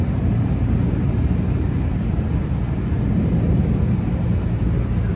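Steady low rumble of distant vehicle noise, with a faint hum running under it.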